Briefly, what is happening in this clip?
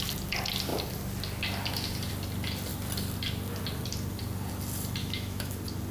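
Hot oil crackling and spitting faintly around a frying kakiage fritter of vegetables and seafood, scattered small ticks over a steady low hum.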